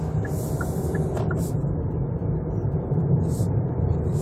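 Kia Niro plug-in hybrid driving in electric mode, heard inside the cabin: a steady low rumble of tyres on the road with no engine note. There are faint, regular ticks in the first second and a half.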